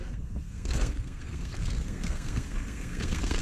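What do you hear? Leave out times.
Mountain bike riding down a dirt forest trail: tyres rolling over dirt and roots and the bike rattling, with frequent sharp knocks, under a heavy wind rumble on the camera microphone.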